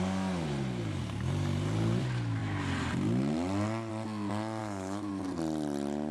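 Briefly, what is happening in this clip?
A BMW E36 rally car's engine is driven hard through a corner, climbing in pitch and dropping back at each gear change.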